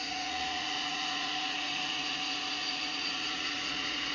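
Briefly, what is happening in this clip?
Small countertop blender motor running at full speed, blending fruit into juice, with a steady whine at one pitch.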